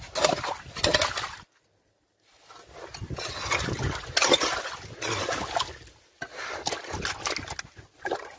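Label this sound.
digging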